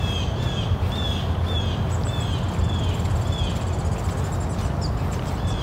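A songbird sings a series of about seven short, falling whistled notes, roughly two a second, then one more near the end, over a steady low rumble.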